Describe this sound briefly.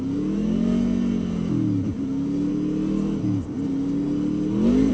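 Honda VFR800's V4 engine pulling and easing off while filtering through slow traffic, its note climbing and dropping back sharply several times.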